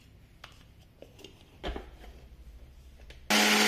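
Electric mixer grinder (mixie) with a stainless-steel jar switched on to grind torn wholemeal bread into breadcrumbs: a few light knocks and a thud as the jar is handled, then about three and a half seconds in the motor starts with a sudden loud whir and a steady hum.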